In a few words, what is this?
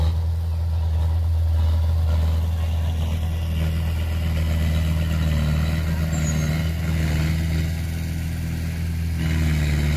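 dump truck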